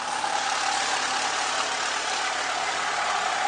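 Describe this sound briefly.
Kubota ARN460 combine harvester's diesel engine and threshing machinery running while cutting lodged rice. The engine revs up early on, with two brief loud rushes of noise soon after.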